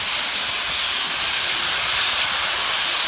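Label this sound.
steam locomotive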